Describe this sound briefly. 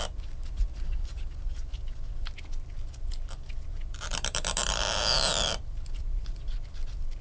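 Adhesive pull tab peeling off a 16-inch MacBook Pro battery as it is wound around metal tweezers.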